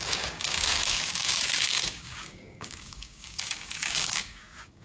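Clear plastic protective film on a diamond painting canvas crinkling as hands handle and smooth the canvas flat. The crinkling is loudest for the first two seconds, then quieter, with a shorter burst about four seconds in.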